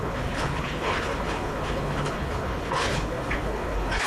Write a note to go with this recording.
strange conversation between staff member and guest, the city, the country & me: november 9, 2012